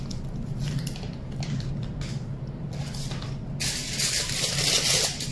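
Aluminium foil being handled and crumpled: a few light crinkles at first, then from about four seconds in a dense, continuous crinkling as a sheet is pulled out and scrunched.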